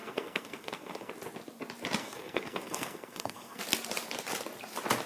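Hands kneading and squeezing sticky frosting-and-powdered-sugar slime in a bowl, making a run of small wet clicks and crackles as the dough sticks to and pulls away from the fingers.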